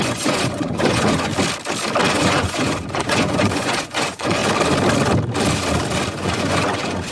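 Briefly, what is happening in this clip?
Harsh, heavily distorted audio from a digitally effects-processed commercial soundtrack: a dense, noisy rumble with no clear tune, broken by a few brief dropouts.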